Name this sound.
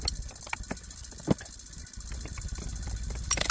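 tools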